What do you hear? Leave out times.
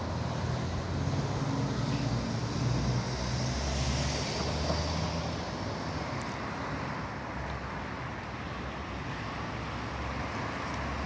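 City street traffic driving past.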